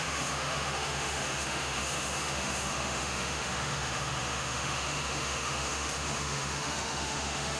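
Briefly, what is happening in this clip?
Diesel farm tractor engine running steadily under heavy load as it hauls a trolley piled with sugarcane out of a soft cane field.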